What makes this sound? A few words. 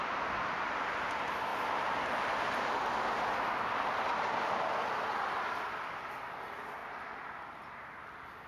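road traffic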